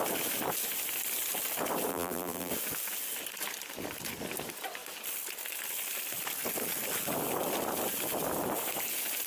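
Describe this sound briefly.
Mountain bike riding over rocky gravel singletrack: tyres crunching over stones and gravel in irregular bursts of crackly noise, louder over the rougher stretches.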